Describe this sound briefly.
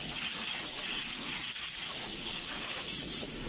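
Compressed air hissing steadily from a blow gun, blowing dust off the engine around the spark plug wells.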